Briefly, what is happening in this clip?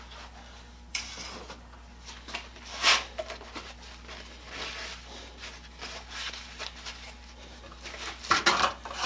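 A paper towel rustling as it is folded and handled in rubber-gloved hands.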